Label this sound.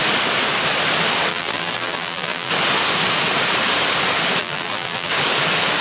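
waterfall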